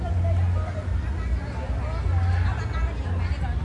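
Crowd chatter, several people talking at once, over a steady low rumble of an idling vehicle engine.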